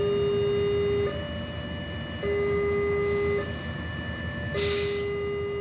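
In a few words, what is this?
level crossing alarm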